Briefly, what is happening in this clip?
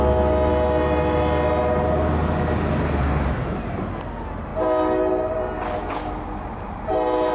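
Approaching diesel locomotive horn blowing three blasts.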